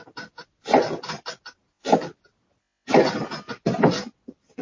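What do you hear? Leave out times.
Kitchen knife slicing an onion on a plastic cutting board.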